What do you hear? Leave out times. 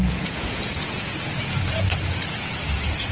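Rural hillside ambience: a steady high-pitched insect drone.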